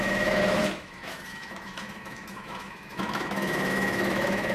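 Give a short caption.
Thermomix TM6 motor spinning the Cutter attachment's thick grating disc, grating carrots pushed down the feed tube, a steady hum with a high whine.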